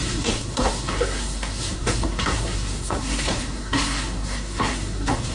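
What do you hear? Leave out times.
Hands kneading minced pork and beef in a white enamel plate: irregular soft clicks and knocks as fingers and the plate hit the enamel and the table.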